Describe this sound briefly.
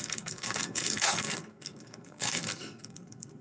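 Packaging being unwrapped by hand: irregular crinkling and rustling in quick runs with brief pauses.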